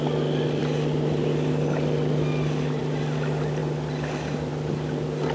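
A boat motor running at a steady, unchanging pitch, with a hiss of wind and choppy water underneath.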